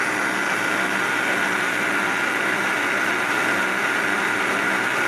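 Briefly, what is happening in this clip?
Electric countertop blender running steadily at speed, beating eggs, oil and sugar into cake batter, with a steady motor whine.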